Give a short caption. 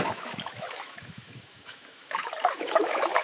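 Canoe paddles stroking through calm water: irregular splashes and swirls of the blades, with drips between strokes.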